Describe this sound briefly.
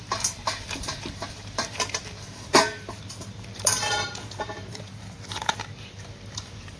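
Dog eating dry kibble from a stainless steel bowl: irregular crunches and clicks of kibble and muzzle against the metal.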